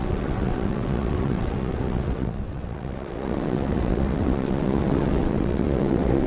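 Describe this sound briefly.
City street traffic noise: a steady rumble of passing vehicles, with wind on the microphone.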